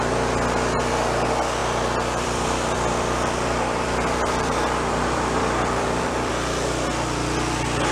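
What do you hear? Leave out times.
Gasoline pressure washer's small engine running steadily under load, with the hiss of the high-pressure water spray from the wand.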